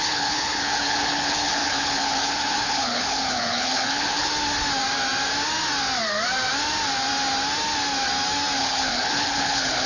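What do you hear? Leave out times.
FPV racing quadcopter's brushless motors and propellers whining in flight, recorded loud and close on the onboard camera.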